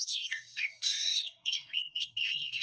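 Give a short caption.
Caged oriental magpie-robin singing loudly: a rapid, unbroken run of short, varied, high whistled phrases with sweeping pitches, separated by brief gaps.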